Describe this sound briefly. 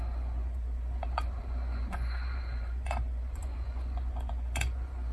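Small plastic dolls being handled and set down on a metal tray.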